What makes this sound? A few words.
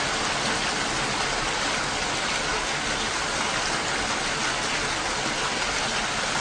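rain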